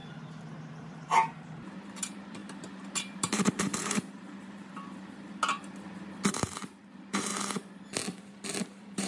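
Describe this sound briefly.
Stick (arc) welding on steel.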